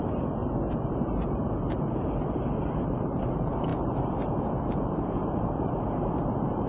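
Steady cabin noise of an airliner in flight: the engines and the air rushing past the fuselage as one even, unchanging noise, strongest in the low and middle range.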